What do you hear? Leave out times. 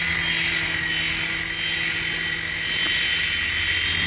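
HX708 RC toy helicopter's small electric rotor motors running in flight, a steady high whine whose pitch wavers slightly.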